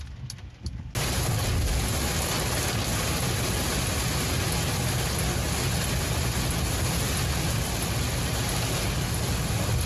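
Heavy rain pelting a moving car, heard from inside the cabin, a steady rushing hiss over a low road rumble, with the wipers on full speed. It starts abruptly about half a second in, after a few regular ticks inside the car.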